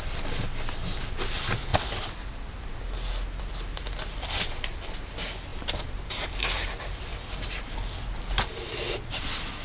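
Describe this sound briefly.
Paper signatures rustling and thread rasping through the sewing holes of a hand-sewn text block, in irregular short rustles and scrapes as the pages are turned and the stitch is pulled tight.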